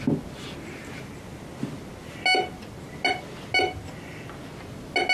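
GTX 4030 metal detector's speaker giving short pitched beeps: three single beeps about two and a half seconds in, then a quick double beep near the end, as it responds to the nails and rebar in the floor. A soft handling knock comes at the very start.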